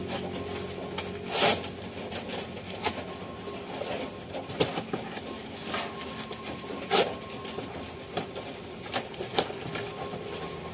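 Scattered clicks, knocks and rustles of cardboard boxes and packaged goods being handled and moved on a shop counter, two sharper knocks standing out about one and a half seconds in and again past the middle, over a steady hiss of rain.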